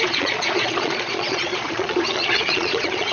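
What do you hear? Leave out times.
Small pond waterfall splashing steadily, with birds chattering in many quick trilled bursts over it.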